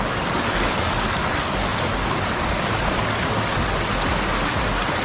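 Shallow mountain creek rushing steadily over rocks and small riffles, a continuous even hiss of running water.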